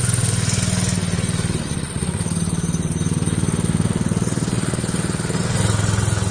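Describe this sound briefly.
Small single-cylinder 196cc mini bike engine idling with even firing pulses.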